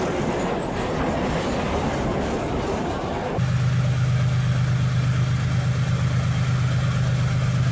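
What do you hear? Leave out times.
Freight train of container flatcars rolling past close by, wheels clicking steadily over the rail joints.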